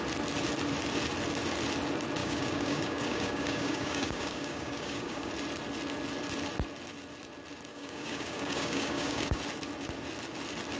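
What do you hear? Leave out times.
Stick (MMA) welding arc from a MultiPro MMA 200 G-JB IGBT inverter welder burning a 4 mm electrode, crackling and sizzling steadily.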